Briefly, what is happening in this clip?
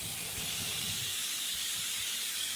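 Spindle of a small automatic-tool-change CNC router running at high speed while it machines a hole in a metal bar.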